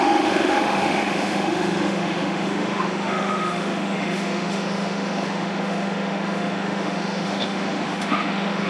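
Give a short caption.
A steady motor hum, like an engine running, with a few faint short high chirps over it.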